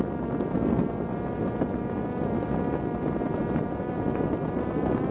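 Parrot Disco fixed-wing drone's electric motor and propeller running at a steady whine in flight, with wind rushing past. The whine rises slightly near the end.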